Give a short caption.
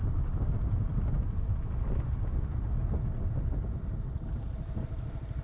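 Motorcycle being ridden down a steep concrete track, its engine and road noise making a dense rumble.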